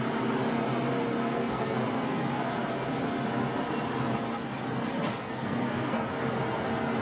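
Timber truck's hydraulic loader crane working as its grapple lifts a log: a steady mechanical whine over the running engine.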